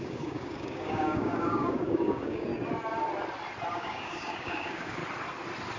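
Steady outdoor city noise, a rumble of traffic, with a voice heard now and then.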